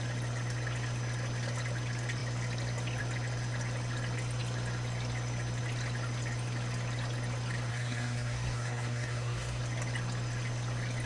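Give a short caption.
Water steadily trickling and pouring in a saltwater aquarium's sump and refugium, over a constant low hum.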